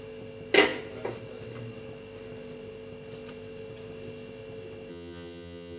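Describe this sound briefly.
A steady hum runs under faint kitchen handling as fried kofta balls are placed by hand into simmering gravy in a steel kadhai.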